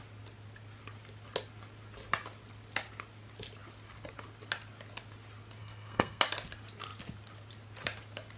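Irregular light clicks and ticks from a plastic bottle and a line spool being handled while fishing line is wound onto the bottle, over a steady low hum.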